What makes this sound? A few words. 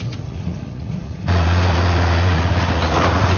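vehicle engine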